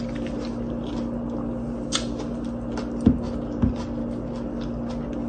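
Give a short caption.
Close-up chewing of crunchy breaded fried shrimp, with small mouth clicks and crunches.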